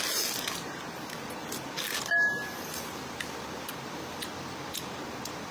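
Thin plastic takeaway bag crinkling as it is handled, with a sharper knock about one and a half seconds in, then scattered soft clicks and smacks of eating.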